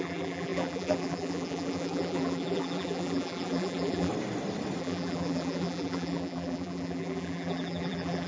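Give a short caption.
Tram of the Manyosen streetcar line approaching along the track and drawing alongside, a steady rumble of its wheels and motors.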